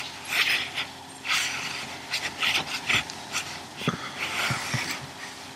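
A cat close to the laptop microphone, making soft rustling and sniffing or snuffling sounds in short, irregular bursts, with a few soft knocks in the second half.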